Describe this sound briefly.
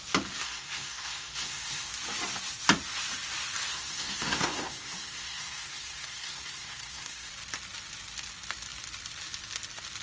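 Ketchup rice with sausage sizzling in a frying pan while a wooden spatula stirs and scrapes it, with scattered sharp knocks of the spatula against the pan.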